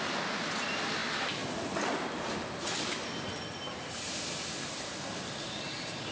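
Rubber-tyred MP 59 Paris Métro train rumbling into the station and braking to a stop, with brief high squeals midway and a burst of hiss as it comes to rest. Near the end a rising motor whine begins.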